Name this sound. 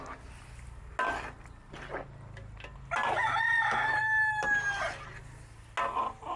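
rooster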